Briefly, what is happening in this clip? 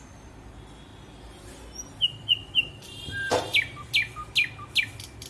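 Small birds chirping in short repeated notes and quick trills.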